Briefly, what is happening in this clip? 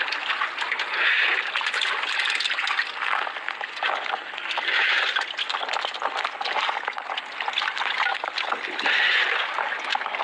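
Water splashing and sloshing.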